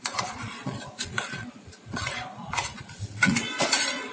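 A spoon scraping and tapping against a steel mixer-grinder jar, knocking coarsely ground sweetcorn paste out into a glass bowl, in a string of irregular clicks and scrapes.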